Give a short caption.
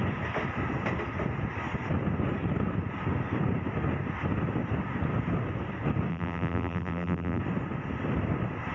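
Passenger train running at speed, heard from an open coach window: a steady loud rumble of wheels on the rails mixed with rushing wind.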